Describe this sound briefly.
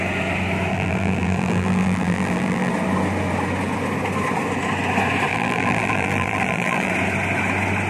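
Kubota crawler combine harvester running steadily under load while cutting and threshing rice: a constant engine drone with a steady rush of machinery above it.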